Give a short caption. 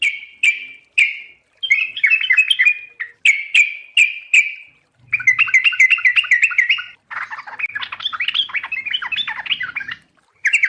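Caged yellow-vented bulbul (trucukan) singing steadily.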